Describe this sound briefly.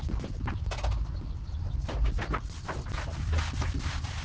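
Paint roller on an extension pole rolling a first coat of white paint across a ceiling: a continuous rubbing with many fine ticks.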